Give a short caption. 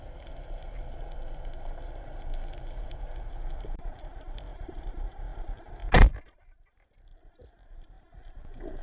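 Underwater sound through a camera housing.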